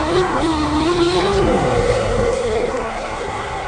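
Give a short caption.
Armattan F1-5 FPV racing quadcopter's brushless motors and propellers whining, the pitch rising and falling constantly with the throttle through hard banking turns.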